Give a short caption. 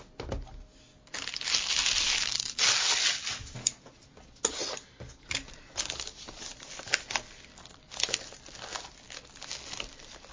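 Plastic shrink wrap being torn and crinkled off a sealed cardboard box of trading cards.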